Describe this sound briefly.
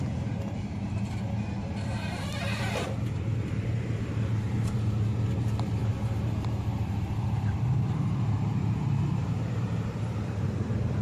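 Cars and pickup trucks rolling past slowly one after another, their engines running at low speed in a steady low hum.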